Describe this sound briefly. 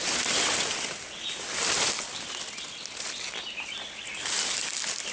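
Leaves, fern fronds and twigs brushing and rustling in repeated swishes as someone pushes through dense undergrowth on foot.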